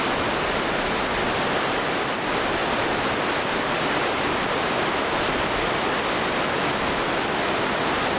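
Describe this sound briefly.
Steady rushing hiss of flowing glacial meltwater.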